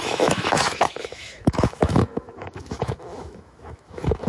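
Handling noise from a phone being carried and set in place: irregular knocks, clicks and rustling, with footsteps on grass.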